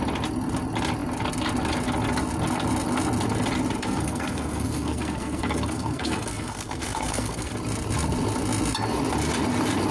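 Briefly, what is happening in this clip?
Ridable miniature railway train running along small-gauge track, a steady mechanical hum with wheel clicks over the rail joints.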